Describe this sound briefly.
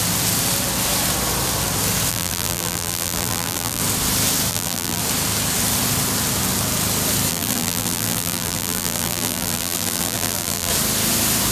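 Takoyaki batter sizzling in a hot takoyaki griddle, a steady rain-like hiss with a low steady hum underneath.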